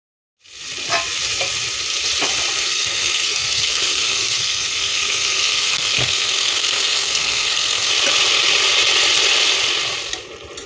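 Cauliflower and chana dal sizzling in hot oil in an aluminium pressure cooker, with a few sharp clicks of a steel spoon stirring against the pot. The sizzle starts about half a second in and drops away suddenly near the end, leaving only faint clinks.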